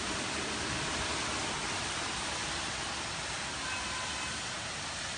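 A steady rush of water as traffic ploughs through deep street floodwater, with the engine of an articulated city bus and the wash thrown off its wheels, then a car splashing through.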